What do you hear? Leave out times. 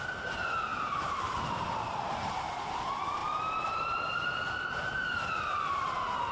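Emergency-vehicle siren wailing, its pitch slowly rising and falling in long sweeps two and a half times.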